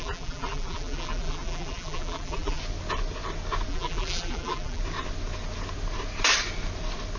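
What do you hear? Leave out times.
The fine steel nib of a Jinhao 997 fountain pen scratching across notebook paper in many short strokes as letters and numbers are written.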